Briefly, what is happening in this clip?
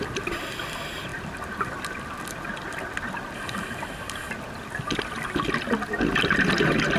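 Scuba regulator breathing heard underwater: a hissing inhale alternating with bursts of bubbling exhaled air, in a slow repeating cycle.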